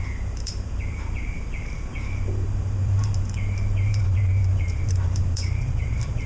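A test lead tapped onto the terminal of a 1992 Nissan Pathfinder automatic transmission shift solenoid gives only a few faint sharp ticks from the current arcing. The solenoid itself does not click open and shut, which the owner takes for a failed solenoid. Repeated short chirps and a steady low hum run underneath.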